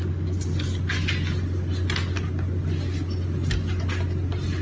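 Pen or marker scratching and tapping on paper in short irregular strokes, over a steady low hum.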